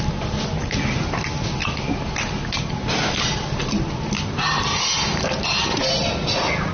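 Close-miked eating sounds of rice and dal eaten by hand: wet chewing, lip smacks and squelches of the fingers mixing rice on the metal plate, as irregular clicks and smacks over a low steady hum.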